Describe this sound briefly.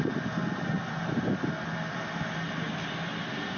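Biomass gasification plant machinery running steadily: a continuous mechanical hum with a low drone and a faint high whine.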